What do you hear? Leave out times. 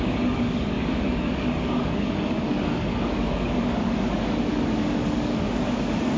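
Indian Railways passenger coach running slowly on the track, a steady rumble of wheels and running gear heard from the open coach doorway, with a faint hum underneath.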